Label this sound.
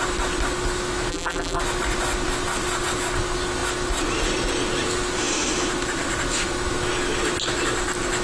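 pencil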